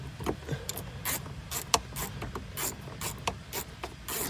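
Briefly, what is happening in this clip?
Self-threading screws being driven by hand into a Kenwood car head unit's mounting bracket, the hand driver giving a series of irregular clicks and ticks.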